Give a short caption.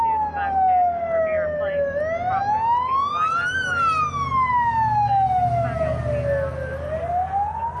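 Fire truck siren wailing, sweeping slowly up and down in pitch over truck engine rumble.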